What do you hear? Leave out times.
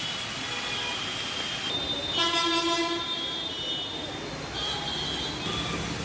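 City traffic on a waterlogged road: vehicle horns honking over the steady noise of engines and tyres running through water.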